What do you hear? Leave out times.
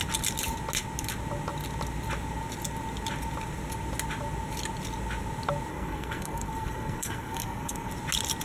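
Die-cast and plastic toy vehicles being handled: scattered small clicks, taps and clatter as the models are picked up, turned over and set down, over a faint steady high tone.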